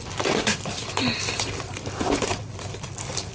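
Clear plastic shrink-wrap crinkling and tearing as it is pulled off a cardboard trading-card box, in a few short, irregular rustles.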